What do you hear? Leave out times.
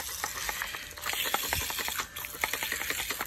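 Hand-held trigger spray bottle being squeezed again and again, a quick, uneven run of clicks as it spritzes liquid onto plant leaves.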